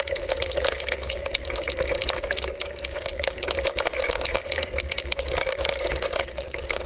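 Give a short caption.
Hardtail mountain bike riding a rough dirt singletrack, a steady clatter of rattles and knocks from the bike over the bumps along with tyre noise on dirt and gravel, and a low wind rumble underneath.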